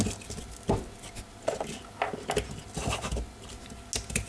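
Plastic wiring-harness connectors being pushed and seated onto a GM P11 powertrain control module's finned metal case: a sharp knock about a second in, then a scatter of lighter plastic clicks and taps as the plugs are worked into place.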